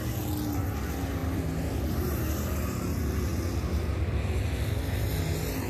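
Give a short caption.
Dirt late model race cars' V8 engines running hard around the track in a continuous loud drone.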